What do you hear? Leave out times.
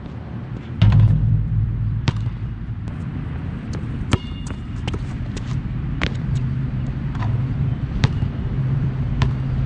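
Nike Jordan Hyper Grip 4P basketball bouncing, giving sharp single impacts at uneven intervals, under a low hum that comes and goes.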